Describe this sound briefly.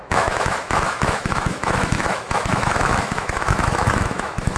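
A dense barrage of firecrackers going off on the ground in rapid, near-continuous bangs and crackling.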